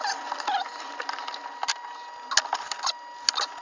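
Metal scraper blade scraping old sealant off the fiberglass rim of a sink cutout: irregular scrapes and sharp ticks, a few louder ones about two and a half and three and a half seconds in.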